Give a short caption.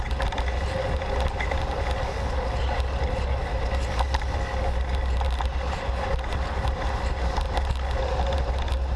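Steady rumble of wind on the helmet-camera microphone mixed with bicycle tyres rolling over a rough dirt trail, with scattered small knocks and rattles from the bike.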